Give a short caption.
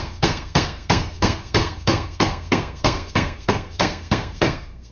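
A hammer strikes the handle of a large crescent wrench set on a nut of a lathe's gearbox apron, to knock the nut loose.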